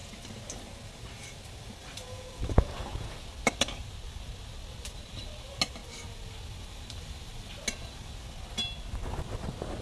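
Metal skimmer and spatula clinking and scraping against an aluminium wok as fried fritters are scooped out of the oil and drained, over a faint oil sizzle. A handful of sharp clinks, the loudest about three seconds in.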